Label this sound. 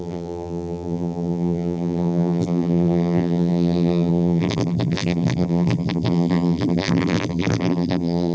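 car interior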